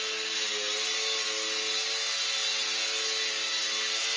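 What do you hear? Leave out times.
Micro UMX Extra 300 electric RC airplane hovering nose-up: its small electric motor and propeller make a steady buzzing hum whose pitch wavers up and down as the throttle is worked to hold the hover.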